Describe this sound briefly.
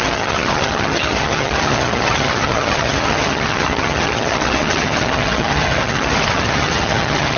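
Steady rain falling on a flooded street and standing floodwater: a continuous even hiss with scattered drop ticks.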